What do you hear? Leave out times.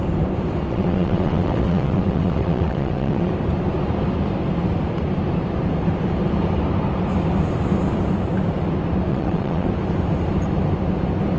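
Truck engine and road noise heard inside the cab while driving, a steady low drone.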